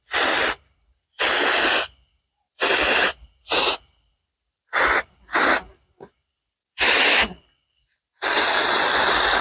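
Handheld pesticide sprayer misting in short hissing bursts, one per squeeze: eight spurts, the last lasting over a second, then a small click.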